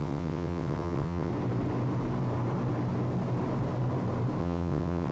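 Four-engine Lockheed C-130 Hercules turboprop in level flight: a steady low drone of the engines and propellers.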